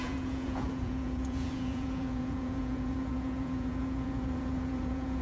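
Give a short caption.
Circular head saw of a 1985 Hurdle sawmill sawing beech, over the mill's steady hum.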